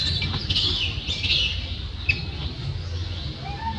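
High-pitched chirping animal calls in quick succession over the first two seconds, a short sharp chirp a little after, then softer arched calls near the end.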